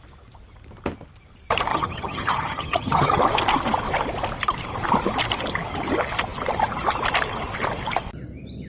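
Kayak paddling close up: the blades dipping, splashing and dripping, with water gurgling against the hull, starting suddenly about one and a half seconds in and stopping suddenly shortly before the end. One sharper splash stands out about halfway through.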